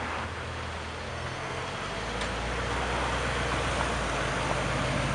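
Engine of a classic coupe running steadily at low revs as the car pulls slowly out, getting a little louder about two seconds in as it draws close.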